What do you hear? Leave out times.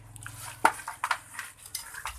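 Clutter being shifted by hand: a plastic bag rustling and hard objects clattering and knocking together.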